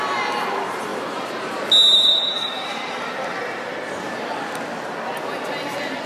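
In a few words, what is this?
whistle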